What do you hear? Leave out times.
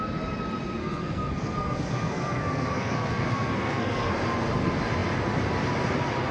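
Airliner taking off and climbing out.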